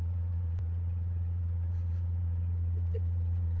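Volkswagen Kombi van driving at night, its engine and road noise heard from inside the cab as a loud, steady low drone that cuts off suddenly near the end.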